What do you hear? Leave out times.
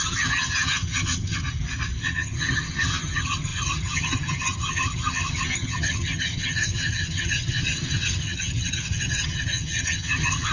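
Kitchen knife blade being sharpened on a whetstone: quick, steady back-and-forth strokes of steel on stone making a rhythmic scraping rasp.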